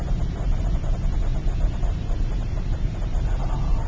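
Steady low road rumble inside a moving car's cabin: tyre and engine noise at driving speed.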